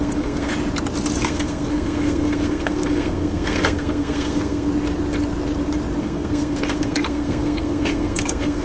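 Close-miked chewing and biting of breaded chicken, small wet clicks and crunches scattered throughout, over a steady low hum inside a car.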